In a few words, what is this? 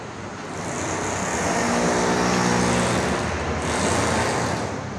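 vehicle engine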